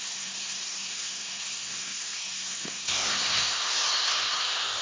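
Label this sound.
angle grinder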